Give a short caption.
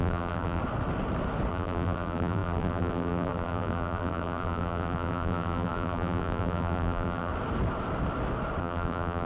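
Motorcycle riding at speed: the engine running under loud, steady wind noise on the microphone.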